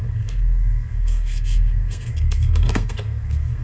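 Photocards being handled and shuffled between fingers, a run of small crisp clicks and slaps that comes thickest about three seconds in, over a low steady rumble.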